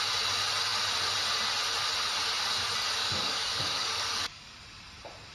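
Air hissing steadily out of a truck tire's valve stem as the tire is let down for breaking it off the rim. The hiss stops abruptly about four and a half seconds in.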